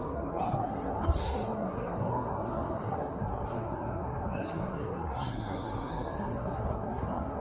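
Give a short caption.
Wild birds calling a few times.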